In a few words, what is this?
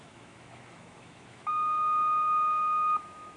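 horn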